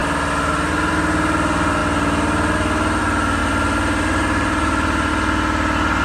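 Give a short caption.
NikMann automatic edgebanding machine running: a steady mechanical drone with several held tones over a low rumble.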